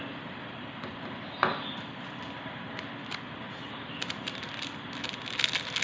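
Ingredients being added by hand to a mixing bowl: a single sharp knock about one and a half seconds in, then a small sachet of vanilla powder crinkling and crackling as it is shaken and tapped out, over a steady background hiss.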